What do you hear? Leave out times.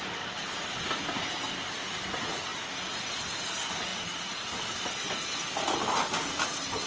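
HO-scale model diesel locomotives hauling a container train.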